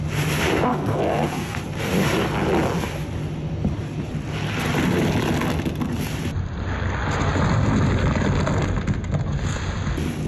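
Bleach water splashing and sloshing in uneven swells every second or two.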